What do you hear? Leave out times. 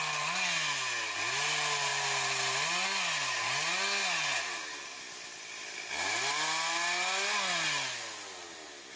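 Stihl MS 440 two-stroke chainsaw bucking felled logs, revved up hard and dropping back toward idle over and over, the engine note rising and falling in pitch with each cut.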